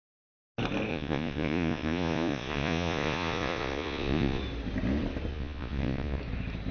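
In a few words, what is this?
race car engine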